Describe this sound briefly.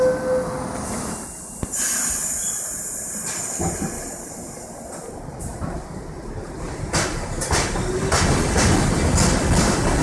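R62A New York City subway train departing an elevated station.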